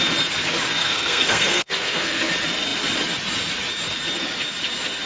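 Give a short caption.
Dyson Supersonic hair dryer running, blowing a steady rush of air while it dries hair.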